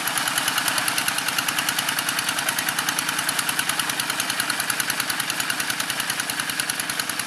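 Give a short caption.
Single-cylinder diesel engine of a two-wheel hand tractor running steadily with a rapid, even beat.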